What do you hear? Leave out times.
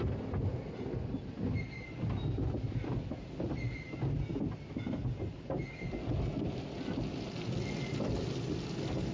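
Automatic tunnel car wash heard from inside the car.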